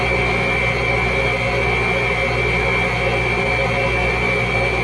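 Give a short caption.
Steady electric machine hum, like a running kitchen appliance motor, with a constant high whine over a low drone and no change in speed.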